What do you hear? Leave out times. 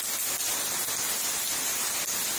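Steady rain falling on a fish pond, leaves and wet paving, an even hiss scattered with many small individual drop impacts.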